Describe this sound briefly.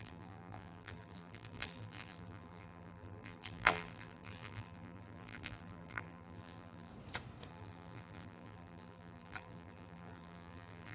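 Scattered light clicks and taps of film and fingers against the metal guide rollers and sprocket of a Hokushin 16 mm projector as film is threaded by hand, irregular like slow typing.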